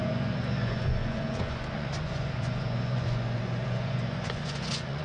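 Steady low mechanical hum of a Masterbuilt Gravity Series 560 charcoal smoker's combustion fan running. There is a single soft thump about half a second in.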